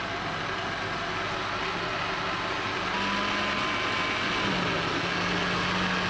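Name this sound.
blender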